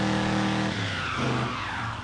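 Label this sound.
car engine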